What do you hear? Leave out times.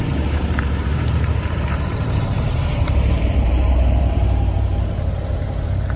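A line of Shelby and Ford Mustang V8 sports cars driving slowly past, one after another, their exhausts rumbling. The sound swells and fades as each car nears and goes by.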